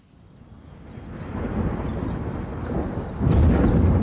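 Thunder rumbling: a low roll that swells gradually and is loudest near the end.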